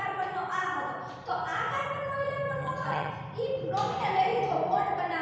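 A woman speaking continuously in a lecture, with short pauses between phrases.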